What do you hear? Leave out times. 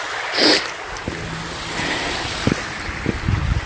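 Outdoor noise of wind on the phone microphone over faint flowing water.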